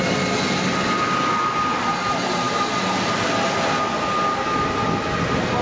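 ÖBB Railjet train with its red ÖBB electric locomotive running past and away, a steady rolling rumble of wheels on rails. A steady high whine joins it about half a second in.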